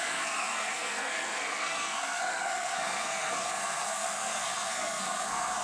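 LNER A4 Pacific steam locomotive 60007 Sir Nigel Gresley moving slowly past, with a loud, steady hiss of steam and no distinct exhaust beats.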